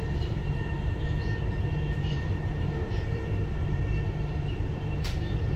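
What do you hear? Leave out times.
Dubai Metro train running steadily between stations, heard from inside the carriage.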